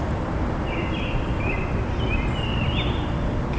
Bird singing on a quiet street during the lockdown.
Golden Horseshoe, Ontario, Canada, 16 May 2020, 15:30